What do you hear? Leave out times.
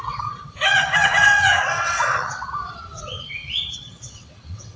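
Caged zebra dove (perkutut) cooing: runs of short, even notes and a rolling trill on one pitch. Louder, longer calls from other birds break in several times, over scattered high chirps.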